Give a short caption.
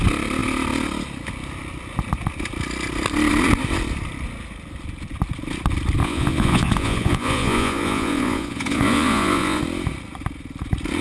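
Off-road dirt bike engine revving up and down as it is ridden hard through the turns.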